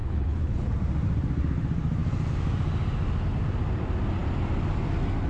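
Steady engine and road noise heard from inside the cabin of a moving small taxi, a continuous low rumble.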